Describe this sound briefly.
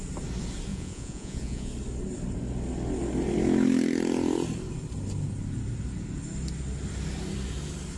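Steady low road and engine rumble of a car driving in traffic.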